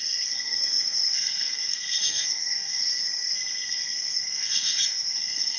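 Steady, high-pitched chirring of insects in the background, with a few faint ticks and scrapes from a hook pick working the pins of a brass padlock.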